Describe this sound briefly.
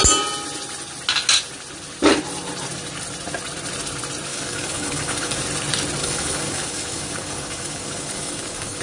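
Ground tomato gravy paste poured from a steel mixer jar into hot butter and spices in a steel kadhai and scraped out with a silicone spatula.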